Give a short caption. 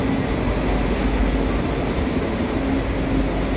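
Rubber profile extrusion and microwave vulcanization production line running.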